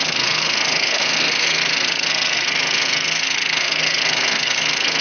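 A small engine running steadily, its drone unchanging throughout.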